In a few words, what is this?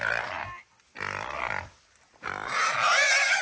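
hog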